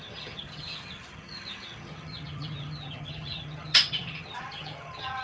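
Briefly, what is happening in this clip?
Chickens clucking, with many short high calls throughout. Two sharp knocks cut through.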